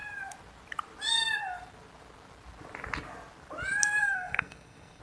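A cat meowing four times, each meow short and arching in pitch, spread over several seconds with pauses between.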